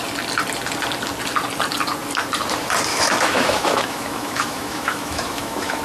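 Dogs biting and chewing pieces of a chewy dog cake: irregular wet smacks and clicks of jaws and tongue, thinning out near the end.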